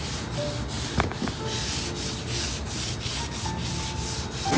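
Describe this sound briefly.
A folded cloth rubbing over a hardwood floor in quick back-and-forth strokes.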